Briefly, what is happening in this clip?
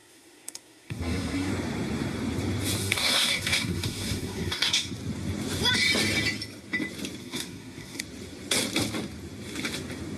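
Loud, harsh, distorted soundtrack of a played prank video.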